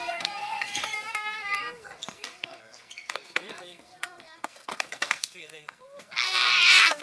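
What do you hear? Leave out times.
Skateboard tricks on wooden skatepark ramps.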